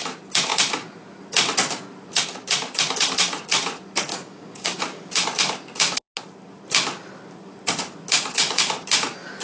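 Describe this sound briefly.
Wizard portable manual typewriter being typed on: runs of quick, sharp key strikes in bursts, with a few short pauses between them.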